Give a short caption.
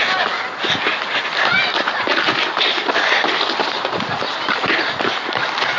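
Phone microphone handling noise as the phone is moved about and fingered, with a rustling hiss and a few sharp knocks.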